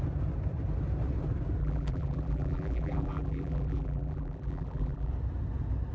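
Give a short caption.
Road noise inside a moving car's cabin at highway speed.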